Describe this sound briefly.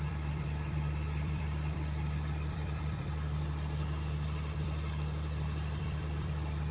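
Diesel engine of a passenger train running with a steady low drone.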